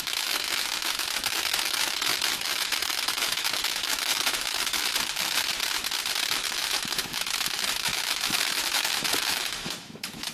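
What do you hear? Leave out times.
Ground fountain firework spraying sparks: a continuous dense crackling over a hiss.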